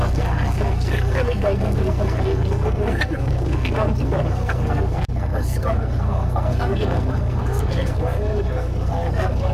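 Steady low drone of a bus engine heard inside the passenger cabin, with voices talking over it.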